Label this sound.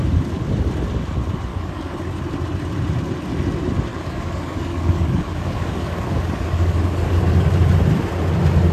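combine harvester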